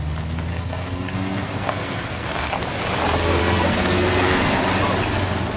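Toyota Avanza's engine pulling hard as the loaded car restarts from a standstill partway up a steep dirt slope. The engine note grows louder about two and a half seconds in and eases off near the end.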